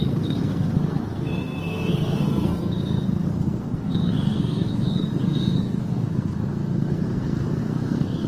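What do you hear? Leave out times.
Vehicle horns honking again and again in dense motorcycle and car traffic, over a steady rumble of engines and road noise heard from a moving motorbike.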